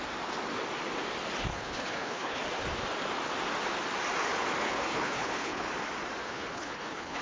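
Small sea waves breaking and washing up a sandy beach, a steady hiss of surf.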